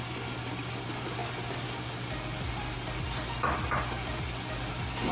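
Onions, tomatoes and fresh mint and coriander leaves sizzling in hot oil in an aluminium pot, a steady frying hiss. Two quick metal clinks of the ladle against the pot come about two-thirds of the way through.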